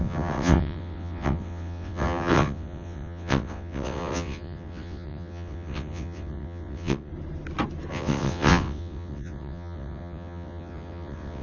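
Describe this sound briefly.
Volvo FH 500's 13-litre straight-six diesel idling, heard inside the cab.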